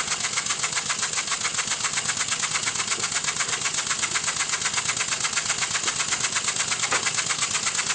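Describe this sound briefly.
Small double-acting oscillating-cylinder model steam engine running fast on compressed air: a rapid, even stream of exhaust puffs over a steady air hiss.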